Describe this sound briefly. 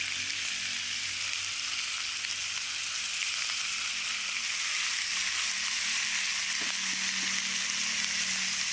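Masala-coated fish pieces sizzling in oil on a griddle pan, a steady high frying hiss.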